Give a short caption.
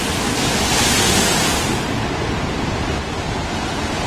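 Ocean surf breaking against a rocky shoreline.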